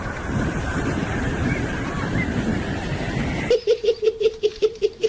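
Steady rush of wind and sea noise on an open boat; about three and a half seconds in it cuts to a man's rapid, high-pitched giggling laugh, about six or seven even pulses a second, which is the loudest sound.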